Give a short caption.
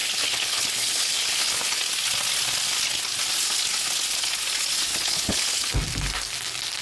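Asparagus sizzling and popping in hot olive oil in a large skillet as the spears are turned with a silicone spatula. The popping comes from rinse water left on the spears meeting the hot oil.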